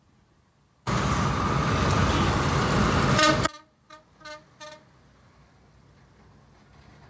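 Road traffic noise that cuts in and out abruptly, with short vehicle horn toots: a loud stretch of about two and a half seconds ends in a horn blast, followed by three quick toots, then faint background noise.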